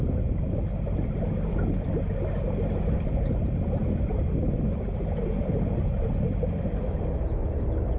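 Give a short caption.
Narrowboat's inboard diesel engine running steadily at cruising speed, a low even hum, with water moving along the hull.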